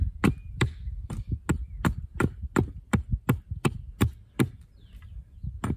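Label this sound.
hatchet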